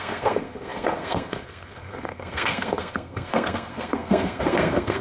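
A cardboard shipping box being opened and handled by hand: scattered rustles, scrapes and light knocks of cardboard against the table.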